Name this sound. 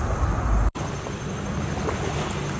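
waves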